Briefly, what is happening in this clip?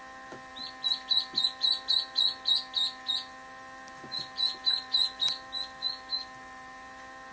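Indian Runner/Khaki Campbell cross duckling peeping as it hatches.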